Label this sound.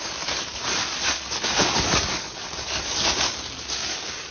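plastic bag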